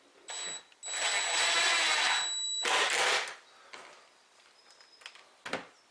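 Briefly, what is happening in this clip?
Cordless DeWalt drill/driver driving a screw through a door hinge into a repaired screw hole: a short spin.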